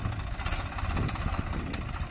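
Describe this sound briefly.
Swaraj 744 FE tractor's three-cylinder water-cooled diesel engine running steadily under load while it works a rear rotary tiller through field stubble, with many short clicks and knocks over the engine sound.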